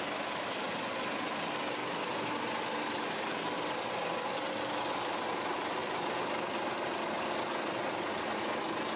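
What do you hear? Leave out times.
Diesel engine of a Hino Victor 500 concrete mixer truck running steadily.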